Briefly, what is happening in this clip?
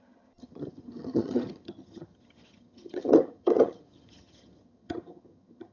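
Handheld rotary tool running against the steel of a pipe wrench.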